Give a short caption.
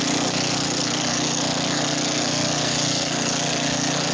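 Riding lawn mower engine running steadily and loud while the front wheel churns through swamp water, with continuous splashing.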